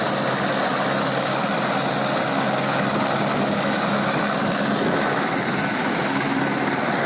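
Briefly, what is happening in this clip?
Light turbine helicopter running on the ground with its main rotor turning: a steady high turbine whine over the engine and rotor noise.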